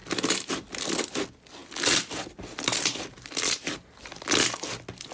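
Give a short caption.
Hands squeezing, stretching and pressing slime: a dense run of sticky crackles, pops and squelches.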